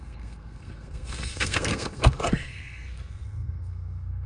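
A clipboard and paper form being handled: rustling and scraping for about a second and a half with several sharp clicks, the loudest about two seconds in, over a low steady rumble.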